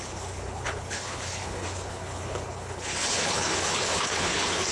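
Boat engine idling with a steady low hum under wind and water noise. A little past halfway a rushing hiss builds up, loudest just before the end.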